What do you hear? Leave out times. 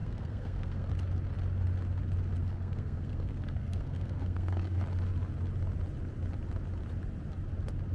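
Rainy city street.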